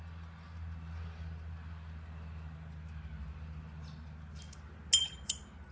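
Two sharp clinks a third of a second apart near the end, a wet paintbrush knocked against its water jar, over a steady low hum.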